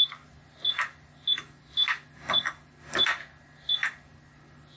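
Keys being pressed one at a time on an IntelliKeys USB touch-membrane keyboard, about eight presses at an unhurried pace. Each press gives a short high beep with a light tap: the keyboard's key-press feedback as each letter is typed.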